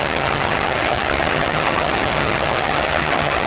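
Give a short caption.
Shallow mountain stream running over rocks and a small cascade: a steady rush of water.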